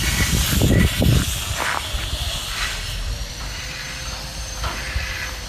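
Outdoor wind rumble and hiss on the microphone, with a few handling knocks about half a second in and a faint thin steady tone near the middle.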